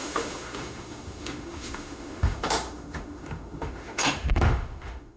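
A pan of sautéed vegetables sizzling as water is added, the hiss dying down, then two sharp knocks about two and a half and four and a half seconds in, the second louder.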